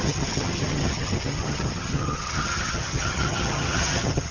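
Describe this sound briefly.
Onboard sound of a Sodi RT8 racing kart at speed: heavy wind buffeting on the microphone over the running engine.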